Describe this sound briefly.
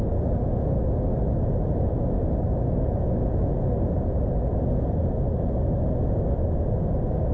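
DAF XF 106 truck's 10.8-litre six-cylinder diesel engine running steadily at motorway cruise with tyre and road noise, heard from inside the cab: a constant low rumble. The truck is heavily laden, about 41.6 tonnes gross.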